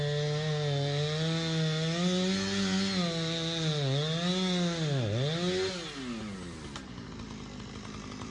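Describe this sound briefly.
Chainsaw idling.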